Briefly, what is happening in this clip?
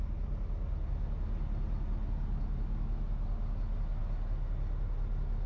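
Diesel-like heavy truck engine idling steadily, the rollback truck running so its hydraulic bed can be worked.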